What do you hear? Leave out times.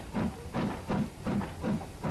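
JNR 9600-class steam locomotive No. 49672 working a freight train, its exhaust beating in a steady, even chuffing rhythm.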